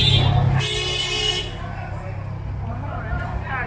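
Busy nighttime street ambience. A steady high-pitched tone over a low hum stops about a second in and gives way to a brief hiss, then quieter traffic and voices.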